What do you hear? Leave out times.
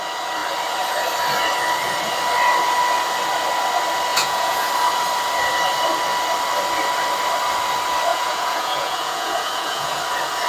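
A short knock.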